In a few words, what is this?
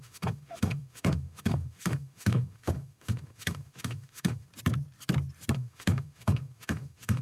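footsteps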